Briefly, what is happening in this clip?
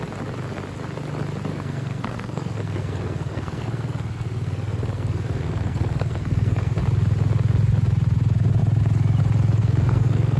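Steady tropical rain falling on leaves, plants and wet ground.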